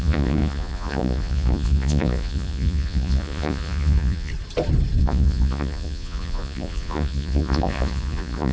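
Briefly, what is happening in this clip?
Wind on the microphone and water slapping against the hull of a small fishing boat, with scattered short clicks and knocks throughout.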